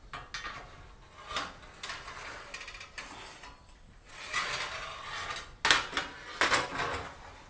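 Wire metal grill rack clattering and scraping against the oven as it is slid in, with a run of irregular metal clicks and two loud knocks about five and a half and six and a half seconds in.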